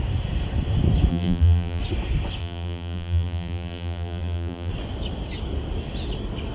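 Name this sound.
bird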